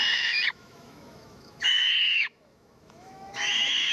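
Fish owl giving three harsh, rasping screeches of under a second each, about two seconds apart: food-begging calls.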